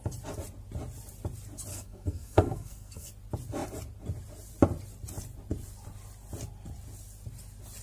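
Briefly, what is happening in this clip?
Hands kneading semolina bread dough in a glass bowl: soft rubbing and squishing.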